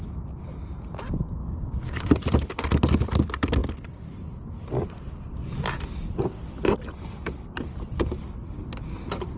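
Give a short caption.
Scrapes, knocks and clicks of hands unhooking a porgy and handling the fish and its jig against a plastic fishing kayak, over a steady low rumble of wind and water.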